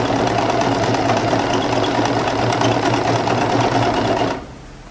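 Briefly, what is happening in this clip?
Electric sewing machine stitching a buttonhole: a short run stops just as it begins.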